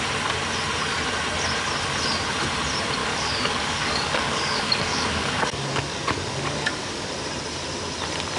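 Outdoor rural ambience: a steady hum of insects with a small bird giving a run of short, falling chirps, and a few scattered footsteps and rustles in grass.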